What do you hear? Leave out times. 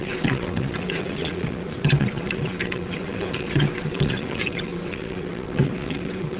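A makeup brush being scrubbed clean, giving irregular small clicks and taps over a steady low hum.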